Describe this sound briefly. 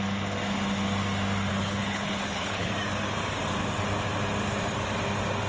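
Kubota DC-70 Plus combine harvester's diesel engine running at working speed while the machine cuts rice, its header, threshing drum and crawler tracks all going: a loud, steady mechanical drone with a low engine hum.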